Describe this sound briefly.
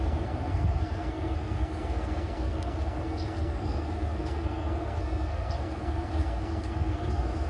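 Diesel express railcar set idling while standing still.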